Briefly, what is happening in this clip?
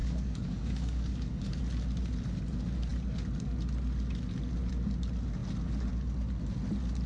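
Fishing boat's engine running steadily with a low, pulsing drone, over churning water and a dense crackle of salmon splashing and flapping in the net as it comes aboard.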